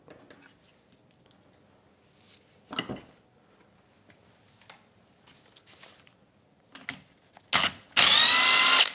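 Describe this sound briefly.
Light clinks, taps and knocks of metal engine parts and hand tools being handled on a workbench.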